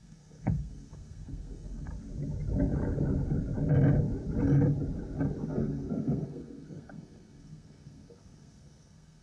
Contact mic recording from a wood plank fence that sits in a clearing capturing the sound of vegetation scraping its surface when the wind gusts